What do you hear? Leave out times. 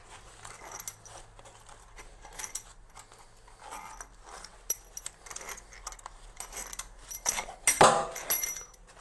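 Long steel cylinder-head bolts being drawn out of a DW12 2.2 HDi diesel's cylinder head and gathered in a gloved hand, clinking against one another and the metal of the head in short irregular clicks.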